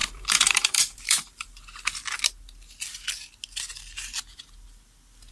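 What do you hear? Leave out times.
Clear plastic lash trays and cardboard lash boxes rustling and crinkling as they are handled, with a few sharp clicks. The handling comes in two spells.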